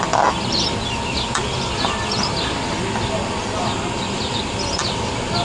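Small birds singing in a steady stream of short, high, falling chirps. Three sharp clicks cut through, the loudest about one and a half seconds in.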